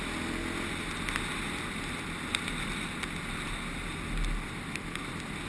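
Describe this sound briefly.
Honda CRF250X dirt bike's single-cylinder four-stroke engine running steadily at riding speed, heard from the rider's helmet with wind noise over the microphone. A few sharp ticks of gravel from the track come through.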